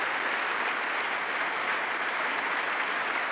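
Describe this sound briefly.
Large audience applauding steadily for a long stretch.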